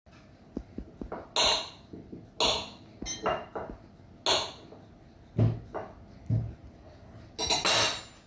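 Short knocks and clinks of a table knife against a ceramic butter dish and a glass jug as softened butter is cut and put in. There are about eight separate strokes, with a longer, louder clatter near the end.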